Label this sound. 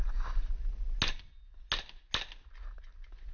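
pistol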